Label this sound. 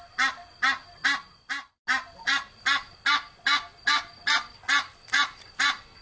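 goose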